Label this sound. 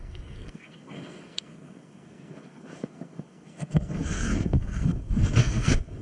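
handling noise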